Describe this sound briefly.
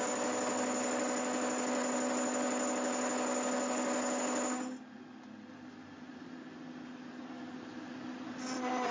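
Metal lathe turning a steel ring on a truck gear-block shaft, the cutting tool taking a cut: a steady machine hum with a high, thin whine.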